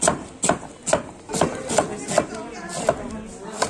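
Green guava being sliced on a wooden chopping board with a large blade hinged at one end: a run of about nine sharp chops, roughly two a second, each as the blade cuts through the fruit and strikes the wood.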